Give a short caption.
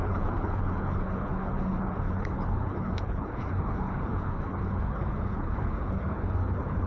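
Street ambience with a steady low hum and road noise, and a few faint clicks.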